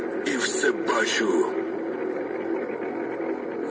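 Speech: a voice reciting poetry, continuing without a pause.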